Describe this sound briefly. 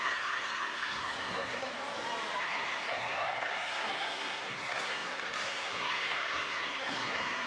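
Sounds of an ice hockey game in an indoor rink: repeated thuds and clacks of puck, sticks and boards, with voices calling and shouting across the ice.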